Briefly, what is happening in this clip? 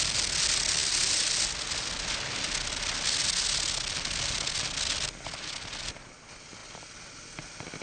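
Rushing wind and road noise on a motorcycle-mounted action camera, with scattered crackles and clicks.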